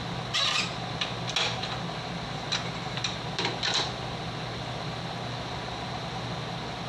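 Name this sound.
scroll saw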